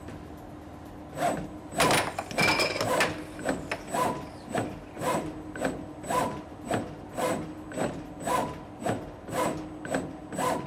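Air hockey table's blower humming steadily, then the robot's Festo T-Gantry servo-driven carriage sweeping the mallet back and forth in a regular stroke about twice a second. A cluster of louder knocks comes around one and a half to two and a half seconds in.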